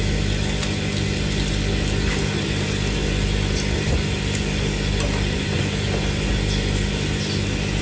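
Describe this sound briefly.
Steady low machine hum with a couple of faint clicks.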